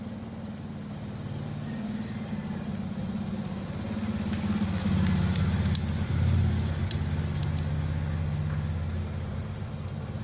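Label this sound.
vehicle engine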